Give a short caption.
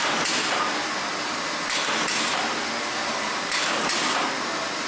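Contech abrasive pad sheeter running in automatic mode, over a steady machine hum.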